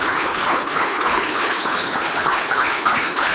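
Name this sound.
applause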